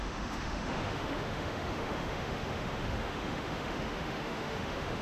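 Shallow stream rushing over rocks, a steady, even hiss of running water.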